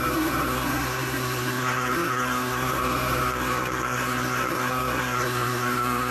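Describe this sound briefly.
2001 Kawasaki Ninja 250's parallel-twin engine running at a steady, fast idle while the idle screw is turned.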